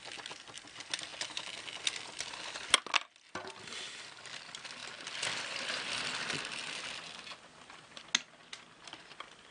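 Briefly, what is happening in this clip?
HO scale model train running on the track: a small electric motor whirring under a fast rattle of wheels on rail.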